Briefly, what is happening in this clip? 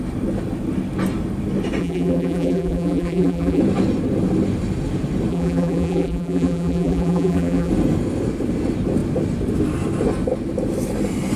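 Covered hopper cars of a freight train rolling past at close range: a steady loud rumble of steel wheels on the rails.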